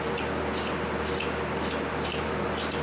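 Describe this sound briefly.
Whittling knife paring small cuts from a wooden cat figure.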